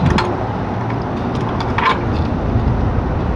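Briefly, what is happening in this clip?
Hard clinks and knocks of a spray bar extension being fitted onto a truck-bed sprayer: scattered sharp taps.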